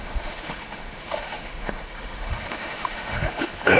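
Water splashing and dripping as a fishing net and its rope are hauled by hand from the sea alongside a small boat, with scattered small splashes and knocks and a louder burst of splashing just before the end.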